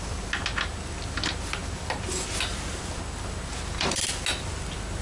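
Torque wrench set to 43 foot-pounds ratcheting and clicking on connecting-rod cap bolts: a few scattered light clicks, then a quick run of louder clicks about four seconds in.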